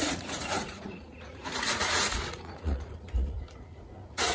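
Clear plastic bags crinkling as they are handled, in a few short rustling bursts, with a couple of faint clicks.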